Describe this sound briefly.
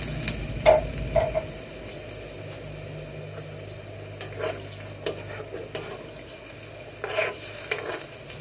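A utensil stirring chicken pieces in a metal pan of simmering adobo sauce. It clinks and scrapes against the pan over a steady sizzle.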